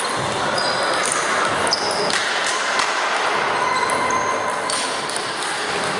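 Table tennis balls clicking off bats and tables in a busy sports hall with many tables in play, over a steady hubbub of background voices and a few brief high squeaks.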